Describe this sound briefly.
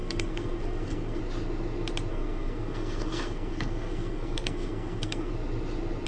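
Typing on a computer keyboard: irregular, scattered keystrokes and clicks over a steady low room hum.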